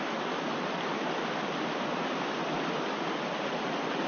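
Shallow, rocky mountain stream rushing over small rapids, a steady, even rush of water.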